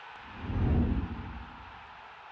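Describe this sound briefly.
Channel intro sting.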